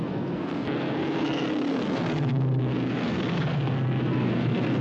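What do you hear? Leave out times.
Jet engines of an airliner, a Malaysia Airlines Boeing 737, running as it moves along the runway: a steady rushing engine noise.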